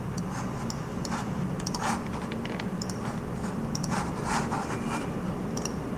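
Computer mouse clicking and sliding on the desk: a scatter of light clicks and a few short scrapes over a low steady hum.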